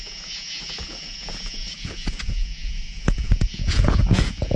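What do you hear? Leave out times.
Crickets chirping steadily.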